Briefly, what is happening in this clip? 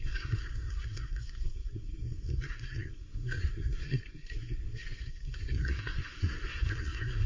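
Seawater sloshing and gurgling, heard muffled from just below the surface, over a steady low rumble. Patches of hissier splashing come and go.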